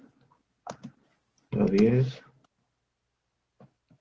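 A few short, faint clicks, a pair about a second in and more near the end, between brief fragments of speech on a video-call line.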